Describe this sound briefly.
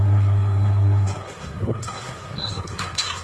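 Tyre-changer turntable motor humming in three short runs, switched on and off as the bead of a 17.5-inch tubeless truck tyre is levered over the rim. Sharp metal clicks and knocks come from the tyre lever against the rim.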